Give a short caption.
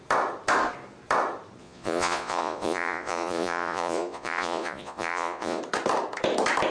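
A slow clap building into applause.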